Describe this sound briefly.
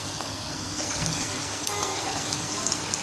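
Samosas deep-frying in hot oil on medium heat, a steady sizzle with fine crackles.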